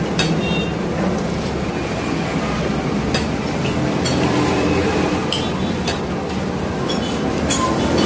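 Spoon clinking and scraping against a ceramic plate of rice and chicken satay while eating: half a dozen short, ringing clinks spread out over a steady low background hum.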